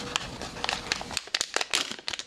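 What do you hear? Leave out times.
Clear plastic zip-lock bags crinkling and rustling as they are handled, among irregular taps and scrapes of the cardboard box and its contents.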